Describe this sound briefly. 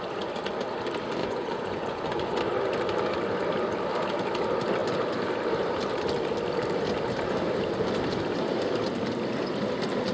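LGB garden-scale model train running on its track: a steady rolling clatter and motor hum that grows louder as it comes near.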